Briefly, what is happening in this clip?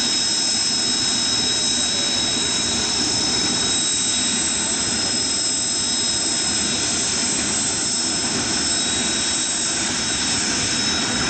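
Kawasaki T-4 jet trainers' twin turbofan engines running at ground idle, a steady loud rush with several high-pitched whining tones held throughout.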